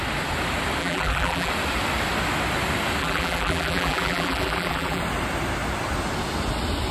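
River water rushing over a weir: a steady, even roar of flowing water.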